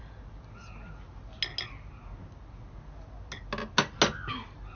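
A spoon clinking against ceramic and glass bowls while food is scooped: two sharp clinks about one and a half seconds in, then a quicker run of clinks a little past the middle.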